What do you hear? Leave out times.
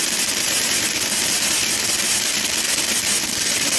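MAG welding arc on a steel wall crackling and hissing steadily.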